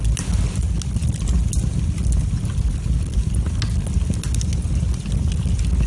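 Split wood logs burning in a fireplace: a steady low rumble of flame with scattered sharp crackles and pops, the loudest about half a second in.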